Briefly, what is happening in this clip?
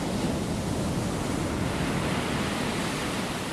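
Ocean surf breaking on the beach, with wind.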